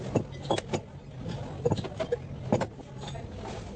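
Scattered clinks and knocks of a bottle and glassware being handled at a bar counter, over a steady low background hum.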